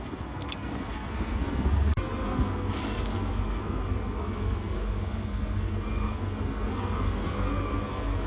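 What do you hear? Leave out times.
Heavy diesel earthmoving machinery running steadily under load.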